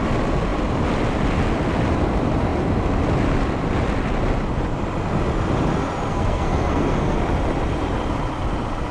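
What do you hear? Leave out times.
Steady wind rush and engine of an Aprilia RS 125 GP Replica, a single-cylinder four-stroke 125 cc motorcycle, while riding, heard through a microphone inside the rider's helmet.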